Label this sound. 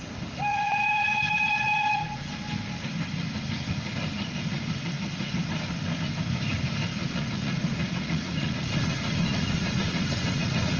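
steam train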